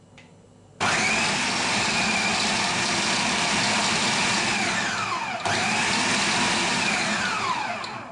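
Food processor motor pulsing flour, sugar and cold butter into fine breadcrumbs for shortcrust pastry. It starts about a second in and runs steadily. It cuts out briefly past the middle and restarts, then winds down with a falling pitch near the end.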